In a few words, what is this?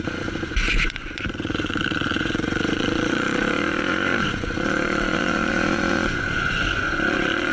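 dirt bike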